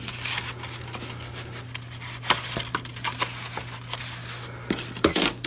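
Sheet of paper being folded and handled, with light rustles and small clicks as the folded corners are pinched and held with metal paper clips; a louder rustle comes about five seconds in.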